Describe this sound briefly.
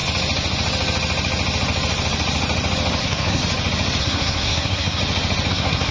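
Stationary single-cylinder diesel engine running steadily with an even, rapid pulse, driving a circular saw blade that rips through dry jackfruit wood with a constant rasping hiss over the engine.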